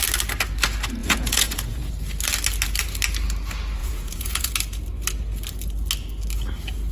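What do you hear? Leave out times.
Metal engine parts and tools clinking and knocking as pistons with their rings are handled for installation in a truck diesel.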